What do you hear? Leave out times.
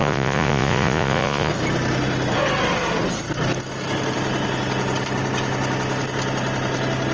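Mahindra 265 tractor's three-cylinder diesel engine running steadily under load while pulling a cultivator through the soil.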